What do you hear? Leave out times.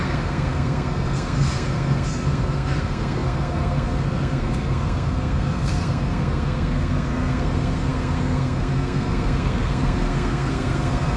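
Volvo 235EL excavator's diesel engine and hydraulics running, heard from inside the cab.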